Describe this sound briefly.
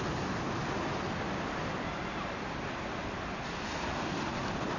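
Choppy waves breaking on the shore, with wind gusting on the microphone.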